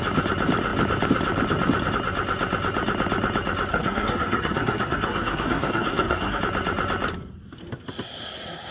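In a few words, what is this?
car starter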